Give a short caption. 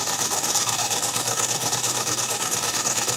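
Markie 1:10 scale live-steam plough engine model running under steam, a steady, rapid, even beat of exhaust and working motion.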